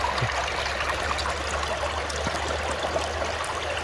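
Water running steadily down a sluice box over its ribbed rubber Dream Mat, with many faint crackles.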